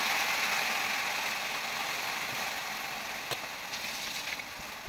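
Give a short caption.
Food sizzling in hot oil in an iron kadhai, a steady frying hiss that slowly dies down.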